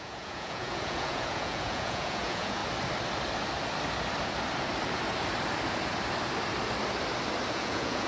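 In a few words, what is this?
stream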